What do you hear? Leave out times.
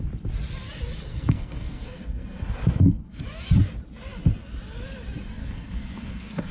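Axial Capra RC rock crawler climbing between rocks: its electric motor and drivetrain whine, rising and falling in pitch with the throttle, mixed with frequent knocks and scrapes of the tyres and chassis against the rock.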